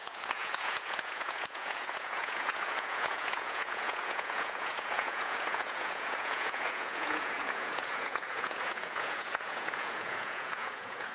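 Audience applauding a choir: dense clapping that starts suddenly, holds steady, and dies away near the end.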